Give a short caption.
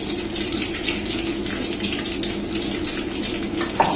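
Hot oil sizzling and crackling in an aluminium pot as bay leaves fry.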